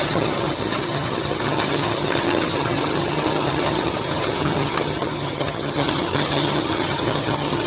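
Steady hiss of marinated paneer skewers grilling on a wire rack over an open gas burner flame, with one short click about four seconds in.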